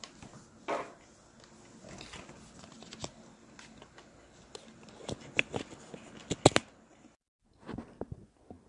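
Close-up chewing and mouth noises, then a run of clicks, taps and rubbing as the recording phone is handled and moved. The loudest taps come about six and a half seconds in. The sound cuts out completely for a moment just after them.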